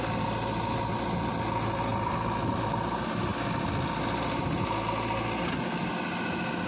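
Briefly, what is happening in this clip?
Diesel engines of a JCB 3DX backhoe loader and a Powertrac tractor running steadily while the loader fills the tractor's trolley with soil.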